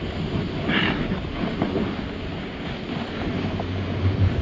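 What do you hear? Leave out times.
Wind buffeting the microphone of a pole-mounted camera while a snowboard slides through powder snow with a steady hiss.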